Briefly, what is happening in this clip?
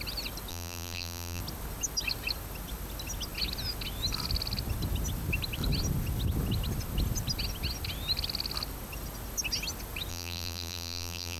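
European goldfinches singing and twittering in quick, chirping phrases, on and off throughout.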